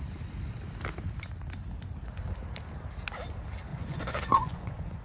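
Cork drawn from a wine bottle with a corkscrew, coming out with a single sharp pop about four and a half seconds in. Faint scattered clicks come before it.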